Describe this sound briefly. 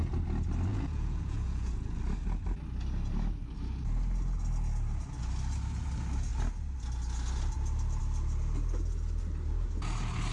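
Engine of a 6x6 ex-military REO cargo truck loaded with sugar cane, running with a steady deep rumble.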